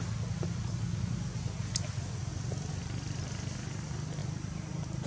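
A steady low motor hum with a sharp click about two seconds in.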